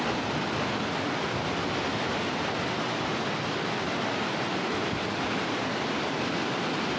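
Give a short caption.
Stream running high, a steady rush of water.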